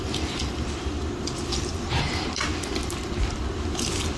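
Glue slime being kneaded by hand: faint squishing with a few short, soft sticky clicks scattered through, the loudest about two and a half seconds in.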